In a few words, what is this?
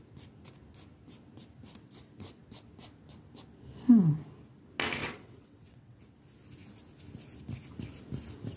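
nail file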